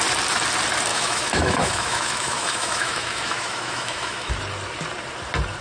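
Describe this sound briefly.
Raw squid sizzling in a hot oiled frying pan with onions and tomatoes as it is tipped in.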